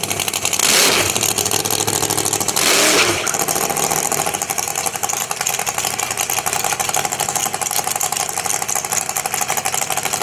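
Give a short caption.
A car engine running steadily.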